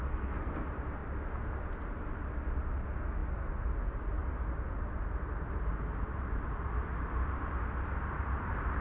Rijeka, Croatia - Binaural Traffic
windshield EM172 + PCM-D50